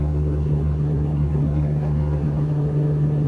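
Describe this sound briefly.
Steady cabin noise of an Airbus A321 in flight: its CFM56 turbofan engines droning with the rush of airflow, under a strong constant low hum.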